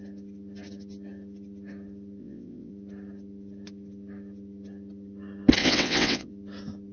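Steady low electrical hum with a few soft clicks, then, near the end, a loud rustling scrape lasting under a second: handling noise of the recording phone as it is moved.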